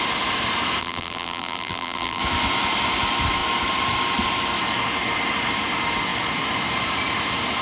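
Steady rush of air from the cooling fans of a running 2000 W FM power amplifier, with a thin steady whine in it.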